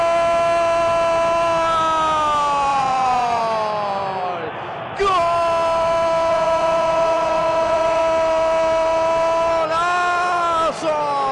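Radio football commentator's long drawn-out goal cry, "¡Gooool!": a loud held shout that slides downward in pitch, then a second long held cry from about five seconds in. Near the end it breaks into shorter excited shouts.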